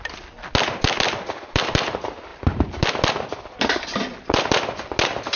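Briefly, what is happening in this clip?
Pistol gunfire in a rapid string.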